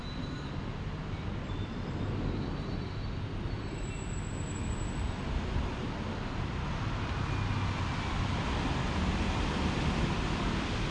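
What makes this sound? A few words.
traffic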